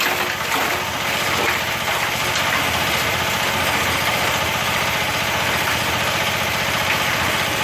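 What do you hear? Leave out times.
The 12 HP engine driving a drum-built cement mixer runs steadily.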